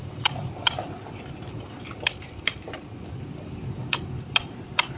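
Hand hammer striking a chisel driven into compacted crushed-stone base: eight sharp strikes in groups of two or three, about half a second apart within a group, with short pauses between groups. This is the test hole being chiselled out for a sand-cone field density test.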